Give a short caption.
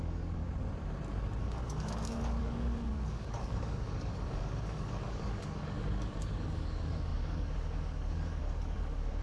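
Hägglunds Bv206 tracked all-terrain carrier driving over rough ground, heard from inside the cab: a loud, steady low engine drone with the revs rising and falling a few times.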